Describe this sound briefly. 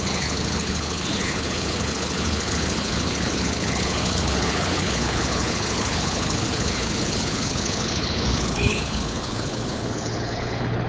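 Steady road traffic noise from passing vehicles.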